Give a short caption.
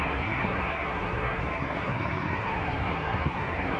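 Steady, unchanging noise of distant jet aircraft engines.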